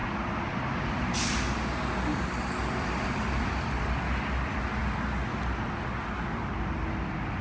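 Steady street traffic rumble, with a short sharp hiss a little under one and a half seconds in.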